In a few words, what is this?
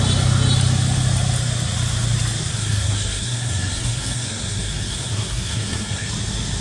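vehicle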